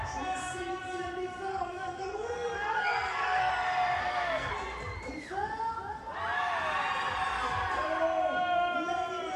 St-Omer (Pas-de-Calais)
Ducasse - fête foraine
ambiance - extrait 2 - fin d'après-midi
Fostex FR2 + AudioTechnica BP425
Hauts-de-France, France métropolitaine, France, 27 February